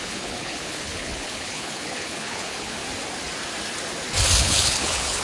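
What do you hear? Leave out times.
A thin waterfall splashing down a cliff face, with faint distant voices.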